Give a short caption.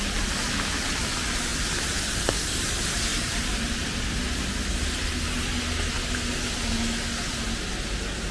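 Steady hiss of rain and passing traffic on a wet city street, with a low rumble underneath.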